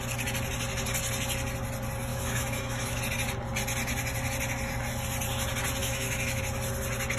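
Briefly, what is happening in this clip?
Sponge scrubbing a bathroom sink basin with rubber-gloved hands, a wet swishing in uneven bursts over a steady low hum.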